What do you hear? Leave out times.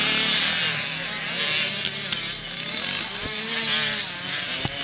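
Small youth motocross dirt bike engine revving, its pitch climbing and dropping again and again as the rider works the throttle and shifts through the gears.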